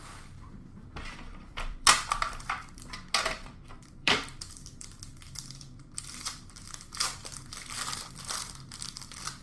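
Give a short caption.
Packaging wrapper being torn and crumpled while a hockey card box is opened, with scattered sharp clicks and knocks as the tin inside is handled and cards are taken out.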